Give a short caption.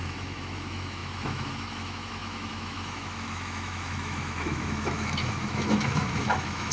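Engine of a 1960s tractor-loader-backhoe running steadily at low speed.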